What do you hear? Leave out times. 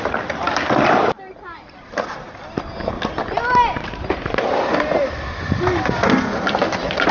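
Skateboard wheels rolling on concrete ramps, with sharp clacks of boards hitting the ground again and again.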